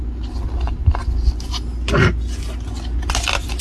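Cardstock sticker sheets being handled and shuffled: a scatter of short crisp paper rustles and crinkles, the loudest about two seconds in and several more near the end, over a low steady hum.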